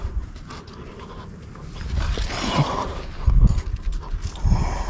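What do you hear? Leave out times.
A rock climber panting as he climbs.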